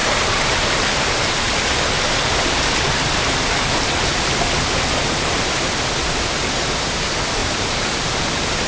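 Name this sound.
stream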